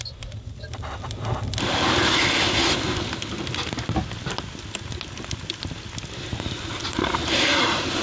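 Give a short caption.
Wood fire burning in a stove, hissing with scattered crackles and pops.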